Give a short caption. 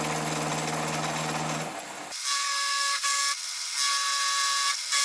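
Vertical milling machine running with a ball-nosed end mill cutting brass.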